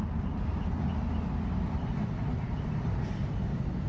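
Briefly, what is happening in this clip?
Heavy diesel earthmoving machinery running at a work site.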